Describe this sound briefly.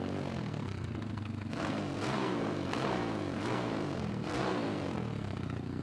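DHZ Dpro 140 pit bike's four-stroke single-cylinder engine idling and being revved again and again, each blip rising sharply and dropping back to idle.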